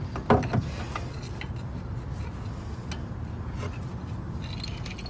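A few faint metal clicks and rubbing as hands work at a rusty rear disc brake caliper, the sharpest click about half a second in.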